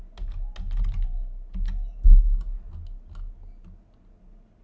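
Typing on a computer keyboard: a quick, irregular run of keystrokes, several with a dull thud. The loudest thud comes a little over two seconds in, and the keystrokes thin out near the end.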